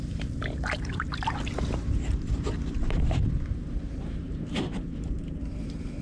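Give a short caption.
A spotted seatrout being let go by hand in shallow water.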